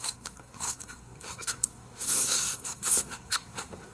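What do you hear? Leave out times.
Close-miked chewing and crunching of spicy napa cabbage kimchi (Silbi kimchi), a run of sharp wet crunches and mouth clicks.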